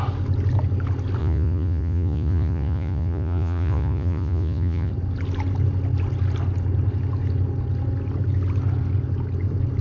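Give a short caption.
Kayak under way on the sea.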